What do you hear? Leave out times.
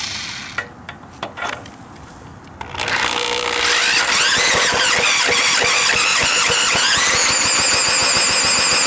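Electric drill spinning an antique 5 HP Briggs & Stratton engine over by its flywheel nut through a 7/8 socket.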